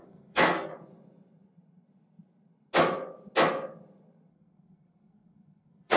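Hand hammer striking red-hot coil-spring steel on a hardy cutter to cut off a chisel, with five ringing blows: two pairs about half a second apart, then one more near the end. A forge runs with a steady low hum underneath.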